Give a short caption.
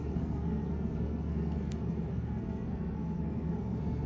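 Mazda CX-9's V6 engine idling with a steady low rumble, a few faint clicks over it.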